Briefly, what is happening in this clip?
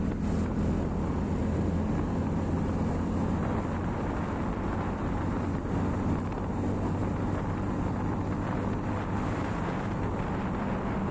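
Motorcycle riding at a steady speed: the engine's even hum under heavy wind rush on the microphone.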